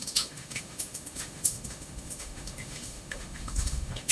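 Cooked shell-on shrimp being peeled by hand: scattered short crackles and clicks of shell breaking away, then chewing and lip-smacking near the end.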